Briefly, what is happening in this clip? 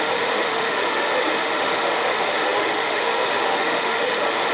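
Optimus 111 pressurised paraffin stove's roarer burner running steadily: an even, unbroken rush of burner noise that holds the same level throughout.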